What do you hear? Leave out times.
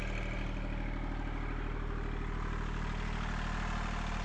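Compact tractor engine running steadily at a constant speed.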